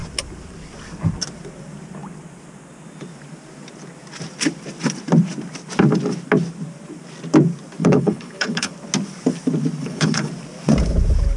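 Irregular knocks and clunks of gear being handled in an aluminium fishing boat, sharp and scattered over the second half, with a low rumble of wind on the microphone near the end.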